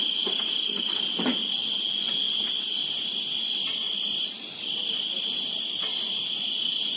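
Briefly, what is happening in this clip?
Night insect chorus of crickets and other insects.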